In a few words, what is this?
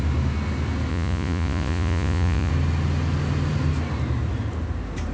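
bus engine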